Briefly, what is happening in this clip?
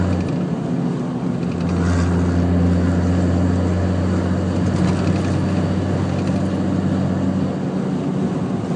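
Nissan Patrol GQ's turbocharged RD28 2.8-litre straight-six diesel running through a 3-inch exhaust with no mufflers, heard from inside the cab while driving.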